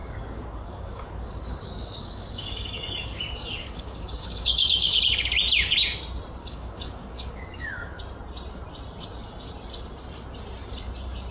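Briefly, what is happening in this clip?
Birds calling and chirping.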